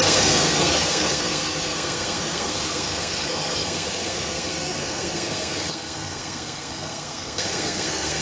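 Pink noise from the BSR 4000XR equalizer's built-in generator playing through hi-fi speakers: a steady, even hiss spread across all pitches. It drops in level about a second in, turns quieter and duller for about a second and a half near the end, then comes back.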